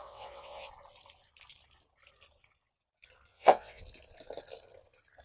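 Water from a pipe splashing over an aluminium motorcycle footstep and onto the stone floor, in uneven stretches, as the caustic soda is rinsed off after its anodized coating has been stripped. A single sharp knock about three and a half seconds in.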